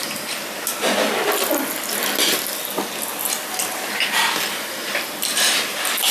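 Wet squelching of fish curry being scraped out of a steel bowl and mixed into rice by hand on a steel plate, with a sharp metal clink about two and a half seconds in as the steel bowl is set down, and a lighter clink soon after.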